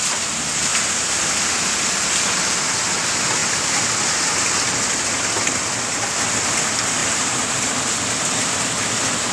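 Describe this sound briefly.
Vijay Khurai multi-crop thresher running steadily, driven by a tractor: a steady loud rushing hiss over a constant low hum, unchanging throughout.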